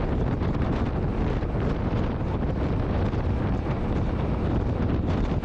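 Steady wind rushing over the microphone of a Yamaha Ténéré 700 at highway speed, with the bike's engine and road noise underneath.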